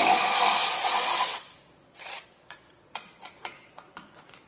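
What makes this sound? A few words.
electric ratchet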